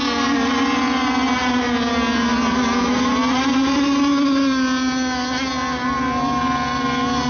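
Radio-controlled racing boats running at speed, giving a steady high motor buzz whose pitch wavers slightly as they run the course.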